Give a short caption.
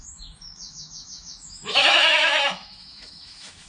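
Goat bleating.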